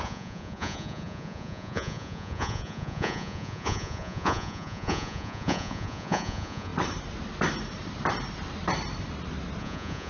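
Speedboat hull slamming repeatedly on choppy waves over a steady engine drone, about three hits every two seconds. The hits grow louder in the second half and stop about eight and a half seconds in.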